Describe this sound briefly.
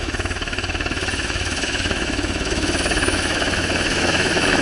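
Military transport helicopter approaching and coming in low overhead to land.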